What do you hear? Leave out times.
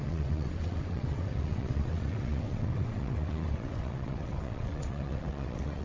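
City street noise while walking: a steady low rumble of traffic.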